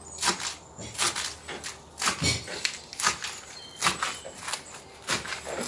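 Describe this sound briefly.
Food preparation on a wooden cutting board: a knife cutting through a tomato, tomato crushed by hand over a bowl.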